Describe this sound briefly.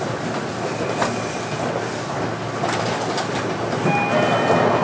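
Running sound inside a JR Kyushu 305 series electric train's motor car: a steady rumble of the train on the rails.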